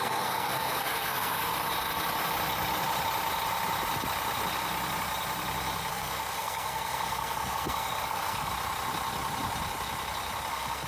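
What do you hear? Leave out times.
Diesel engine of a 1998 Mack CH613 tractor truck idling steadily, with a few brief low rumbles over it.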